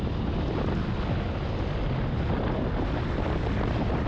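Steady wind rush buffeting the microphone of a moving motorcycle, with the bike's engine running underneath.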